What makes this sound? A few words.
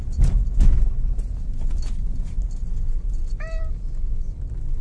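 cat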